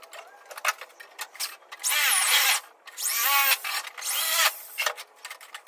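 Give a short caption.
Angle grinder cutting through the sheet-steel rear window filler panel of a car body.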